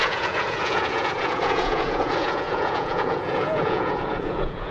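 Red Arrows BAE Hawk T1 jet flying past, its Adour turbofan making a loud, steady jet noise.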